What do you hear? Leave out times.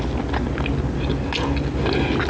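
Close-miked mouth sounds of eating shrimp and Alfredo pasta: chewing and biting with many short, wet clicks and smacks, over a steady low hum.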